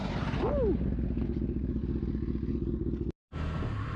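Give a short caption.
Onboard sound of sport motorcycles being ridden, with wind and road noise.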